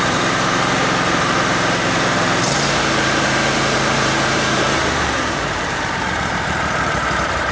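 V-twin small engine running steadily, its note shifting about two and a half seconds in and again about four and a half seconds in, then fading near the end.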